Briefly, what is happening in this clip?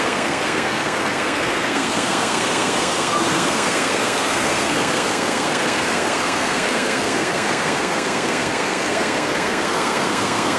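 Loud, steady rush of whitewater pouring over a seven-foot river waterfall and churning through the rapids below it.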